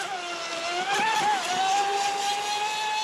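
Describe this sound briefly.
Pro Boat Impulse 32 radio-controlled deep-vee boat's electric motor whining at speed as the boat makes two fast passes.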